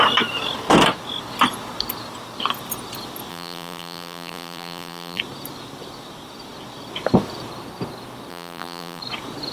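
Ford Taurus trunk lid swung down and slammed shut about half a second in, followed by a few light clicks and a second, quieter thump around seven seconds in.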